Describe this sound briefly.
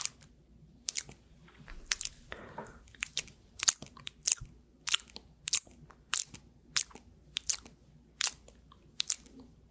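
Close-miked ASMR mouth sounds.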